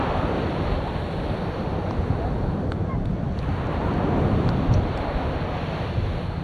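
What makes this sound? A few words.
wind and surf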